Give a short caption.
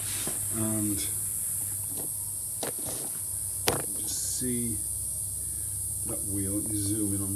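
A man's voice at intervals, too indistinct to be transcribed, over a steady high hiss, with a few sharp clicks or knocks.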